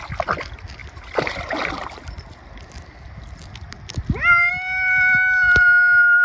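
Domestic cat giving one long, steady meow lasting about three seconds, starting about two-thirds of the way through, while it wades in shallow river water. Before it there is scuffling noise as the cat climbs down over the rocks.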